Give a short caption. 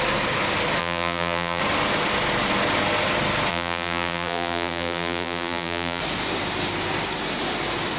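Steady factory machinery noise from a snack frying and conveying line: a dense even roar with a low hum from motors, conveyors and fryer exhaust.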